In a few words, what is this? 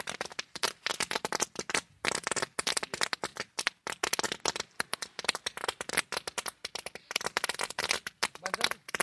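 firecracker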